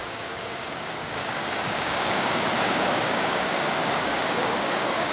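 Steady wash of sea surf breaking on a wide sandy beach, growing a little louder about a second in.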